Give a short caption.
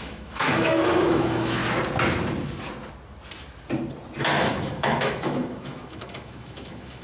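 The rusty sheet-metal front hood of a 1965 VW Beetle body being lifted open.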